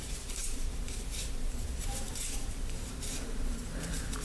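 Wooden knitting needles and yarn being worked stitch by stitch: faint, scratchy rubs and light ticks about twice a second as stitches are knitted, over a low room hum.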